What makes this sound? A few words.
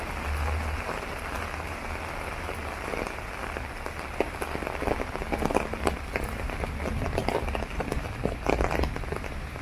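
rain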